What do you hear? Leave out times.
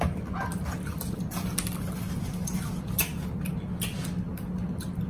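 Doritos tortilla chips crunching as they are chewed and picked out of a bowl: scattered sharp crackles over a steady low hum.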